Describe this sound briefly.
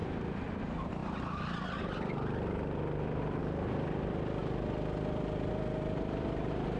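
Go-kart engine running hard, heard from on board.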